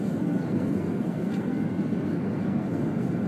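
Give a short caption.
200 series Shinkansen train running steadily, heard inside the passenger cabin: an even low rumble with a faint steady high whine.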